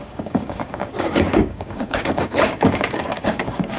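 Hands working open a cardboard figurine box: irregular taps, scrapes and rustles of fingers and nails on the cardboard.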